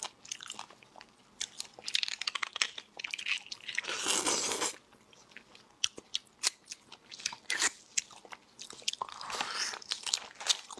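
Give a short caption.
Close-miked eating of spicy beef bone marrow: wet chewing and lip-smacking clicks, broken by several longer slurps as the soft marrow is sucked from the bone.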